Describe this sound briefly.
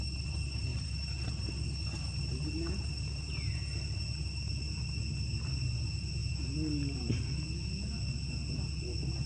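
Insects giving a steady, high-pitched, unbroken trill over a low hum, with a few short falling chirps now and then.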